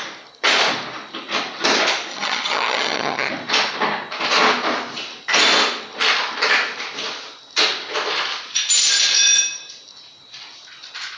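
Cloth wiping and rubbing the glass panels of a shower enclosure in repeated strokes, with a brief high squeak about nine seconds in; the strokes stop about ten seconds in and it goes quiet.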